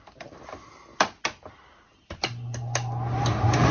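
A few clicks of the control knob on a camper's ceiling-mounted air conditioner, then the unit switches on: a steady low hum and fan noise start suddenly about two and a half seconds in and build in loudness as it begins blowing cold air.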